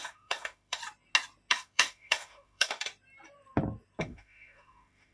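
A metal spoon scraping against a bowl in quick repeated strokes, about nine of them at a little over two a second. About three and a half seconds in come two heavier knocks as the bowl is set down on a plastic table.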